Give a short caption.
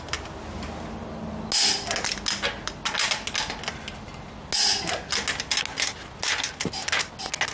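Click-type torque wrench ratcheting on the cylinder head stud nuts of a 7.3 IDI diesel, a rapid run of ratchet clicks with a few louder, sharper clicks standing out, as each nut is double-checked at final torque.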